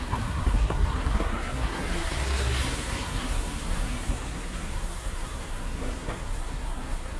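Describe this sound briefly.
Street traffic on a wet road.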